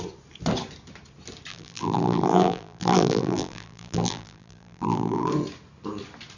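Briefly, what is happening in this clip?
Wire fox terriers growling in play over a toy: a string of about a dozen short growls with brief pauses between, some of them drawn out longer.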